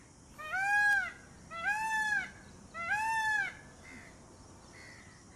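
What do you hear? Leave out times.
Indian peacock calling: loud, arched honks in bursts of three, four bursts with pauses between. The later bursts open with a flatter, lower note.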